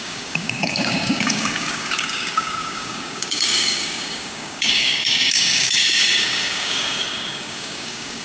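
Water poured softly into a metal chalice, then a few sharp clinks of metal altar vessels that ring briefly, the loudest a little after the middle: the priest purifying the chalice and vessels after communion.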